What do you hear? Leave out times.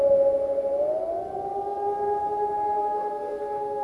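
Civil defense siren wailing: its tone holds.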